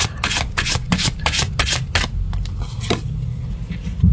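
A tarot card deck being shuffled by hand: a quick run of card flicks for about two seconds, then a few single card sounds. Near the end comes a low thump as a card is laid down on the table.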